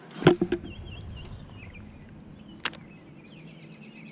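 A heavy knock of hands handling the fishing rod and camera about half a second in, with a couple of smaller knocks after it, and one sharp click near three seconds; birds chirp steadily in the background.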